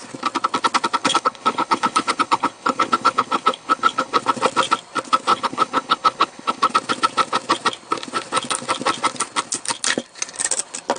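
Rubber seal from a cut-apart oil filter squeaking under the fingers: a fast, even run of short squeaks, about seven a second, followed near the end by a few sharp clicks.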